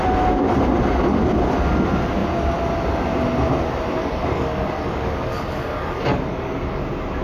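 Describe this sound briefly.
Seibu 6000 series electric train, recorded from aboard, running with a Hitachi GTO inverter: a faint motor whine over the rumble of the wheels and car body.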